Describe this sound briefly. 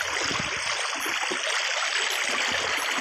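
Water splashing and rushing in a shallow stream as someone wades barefoot and gropes in it by hand, with many small splashes over the flow.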